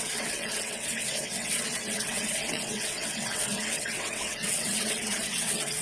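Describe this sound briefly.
Water running steadily from a tap into a bucket, a continuous rushing hiss.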